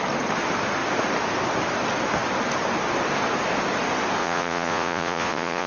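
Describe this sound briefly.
Steady, even rushing hiss with no distinct events, like running water or wind in the outdoors.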